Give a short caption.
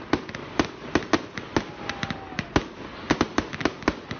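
Fireworks display.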